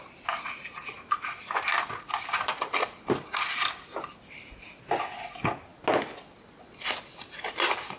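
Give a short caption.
Hands handling a box and its contents.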